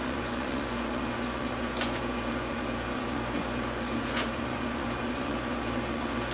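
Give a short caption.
Steady machine hum, like a ventilation fan or air conditioner running.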